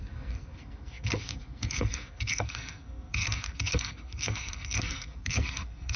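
Loose pennies clicking and clinking against each other as they are pushed around and sorted by hand on a mat: a string of short, sharp clicks, coming thick and fast from about a second in.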